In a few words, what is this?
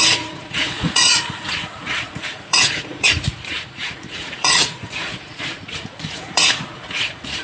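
spoon in wok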